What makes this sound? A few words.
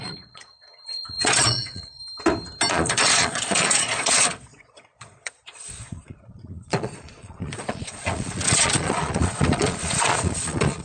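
tuning fork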